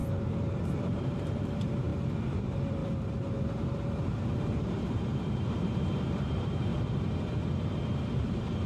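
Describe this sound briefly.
Embraer 175 cabin noise during landing: a steady, loud rush of its CF34 jet engines and airflow.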